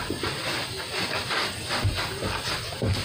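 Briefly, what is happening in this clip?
Breathing and handling noise close to a phone's microphone: soft rustling and scattered taps.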